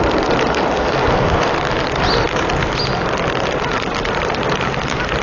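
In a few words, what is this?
freight train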